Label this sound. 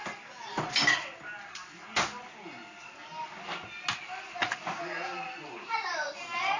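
kitchen faucet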